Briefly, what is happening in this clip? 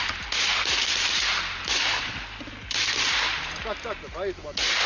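Shotgun volley at geese.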